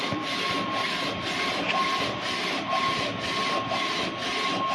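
DTF printer with an Epson XP600 printhead running a print job: a steady mechanical whir with a faint high whine, in a rhythm that repeats about twice a second.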